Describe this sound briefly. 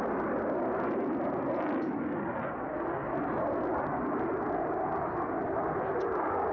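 Swiss Air Force F/A-18C Hornet's twin turbofan engines, a loud, steady jet noise during a display flight.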